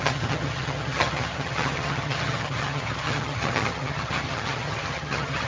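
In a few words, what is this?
engine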